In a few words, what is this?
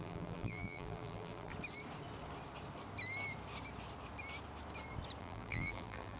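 bird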